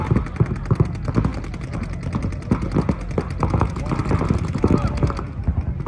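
Paintball markers firing in rapid strings, many shots a second, with several guns going at once; the firing thins out near the end.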